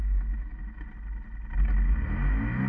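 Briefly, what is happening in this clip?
Polaris RZR side-by-side's engine running at high revs as it pushes through deep powder snow, with a heavy low rumble throughout.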